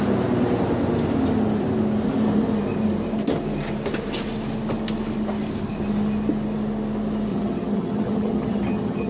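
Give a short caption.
Bus engine and radiator cooling fan heard from inside the saloon.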